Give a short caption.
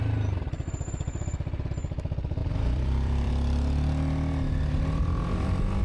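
BMW G310R's single-cylinder engine accelerating up through the gears: the pitch climbs and drops back at each upshift.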